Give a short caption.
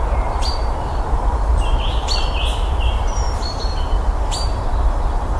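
Woodland ambience: birds calling and chirping on and off over a steady low background noise.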